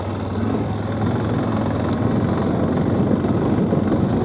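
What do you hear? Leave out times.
Stels 800D ATV engine running steadily under way, with a dense rush of riding noise over it.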